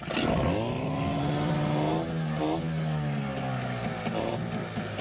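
A 15 hp Evinrude two-stroke outboard, pull-start only, fires up under half a second in, revs briefly with its pitch falling, and settles into steady running. It is being restarted after its idle mixture screw was turned a quarter turn to cure a refusal to idle.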